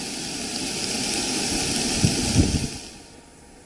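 Water rushing out through the opened gates of the Bhadar-2 dam, a steady rush of noise that fades out about three seconds in. A couple of low thuds come just past the middle.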